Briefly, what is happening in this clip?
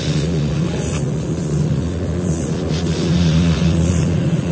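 Foam sponge rubbing oil onto a turned walnut cup.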